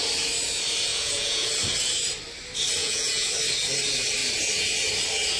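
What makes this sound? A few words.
rustling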